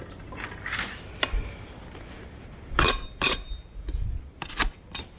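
A Bear Grylls fixed-blade knife being handled and set against a wooden stick: a series of sharp metallic clinks and short scraping strokes, the loudest pair about three seconds in.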